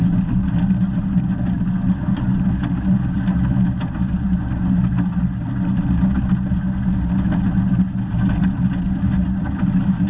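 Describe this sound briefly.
Steady running noise of the 15-inch-gauge steam locomotive 'Northern Rock' on the move, heard close up from the cab side. It is a continuous low mechanical rumble, with no distinct beats or whistle.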